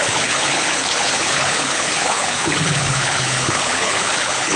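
Steady rush of water in a polar bear's pool, with light splashing as the bear swims at the surface.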